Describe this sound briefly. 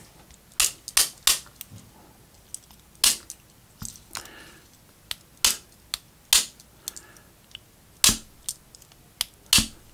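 A small hammer striking a hand-filed bump key in a Master Lock 318DLH padlock's keyway: about ten sharp taps at uneven intervals, some in quick runs of two or three, an attempt to bump the lock open.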